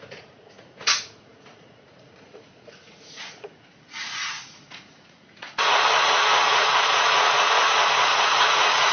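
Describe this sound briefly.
Plastic clicks and handling as the spinning sweeper head is fitted onto a Samsung Jet70 cordless stick vacuum.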